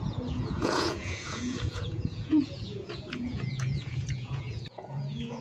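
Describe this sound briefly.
Small birds chirping over and over and chickens clucking.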